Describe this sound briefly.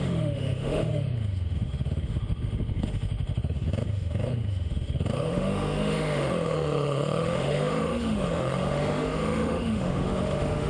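Kawasaki ER-6N 649cc parallel-twin engine, first revving in short blips while stationary.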